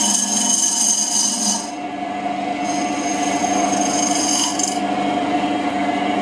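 JIB W0903X wood lathe running with a steady hum while a cutter held in a homemade sphere-turning jig cuts into the spinning wooden blank. The cut hisses with shavings in two passes of about two seconds each, one at the start and one about two and a half seconds in.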